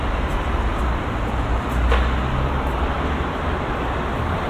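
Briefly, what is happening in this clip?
Steady city road traffic.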